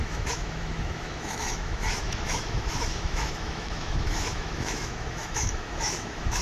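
Kitchen knife scraping the skin off a bottle gourd in quick, short strokes, about two a second.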